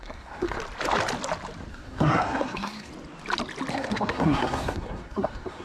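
Paddle strokes in water: irregular splashing dips and swishes, roughly one every second.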